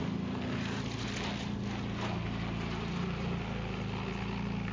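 Car engine idling steadily, an even low running note with no change in pitch.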